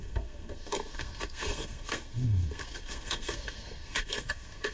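Kitchen knife slicing red peppers on a plastic chopping board: sharp, irregular taps of the blade striking the board, roughly a second apart, with lighter cuts between.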